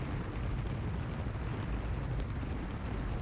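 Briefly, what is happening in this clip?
Wind buffeting the camera's microphone during a parachute descent, a steady low rumble.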